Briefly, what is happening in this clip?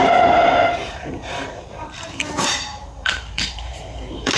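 Highlighter marker being handled.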